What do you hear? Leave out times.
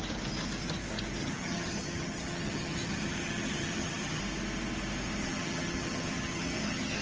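JCB 4CX backhoe loader's diesel engine running steadily under load as the backhoe hydraulics work the arm and bucket through gravel. Scattered scrapes and knocks from the bucket in the gravel, clustered at a couple of points.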